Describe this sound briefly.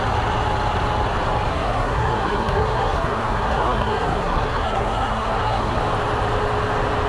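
Scania 164L 580 V8 diesel on open exhaust pipes, cruising with a steady deep drone inside a road tunnel, mixed with tyre and air noise as the camera runs alongside.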